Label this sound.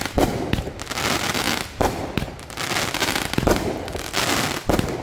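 firework cake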